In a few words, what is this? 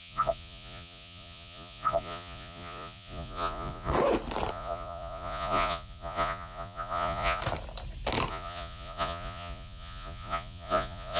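paper rustling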